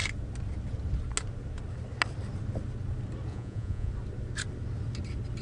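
Yacht's shower and toilet drain pump running with a steady low hum, working but not keeping up with the water. A few sharp clicks sound over it.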